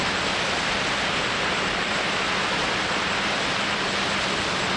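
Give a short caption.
Quadcopter's electric motors and propellers heard through its onboard camera: a steady rush of propeller and wind noise with a buzzing motor hum that shifts in pitch as the motors change speed.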